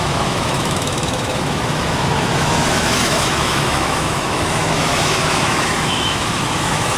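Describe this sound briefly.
Steady road traffic noise, a continuous din of passing vehicles.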